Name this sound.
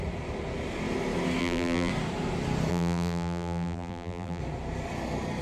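vehicle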